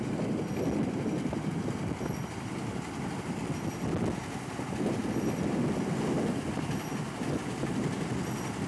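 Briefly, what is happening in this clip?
Hind tracked combine harvester at work, its engine and threshing machinery running in a steady, loud drone.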